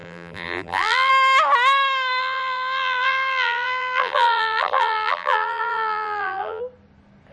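A woman wailing loudly in feigned period-cramp pain. Long, high, held cries give way to a run of shorter broken ones, then a last drawn-out cry that stops about six and a half seconds in.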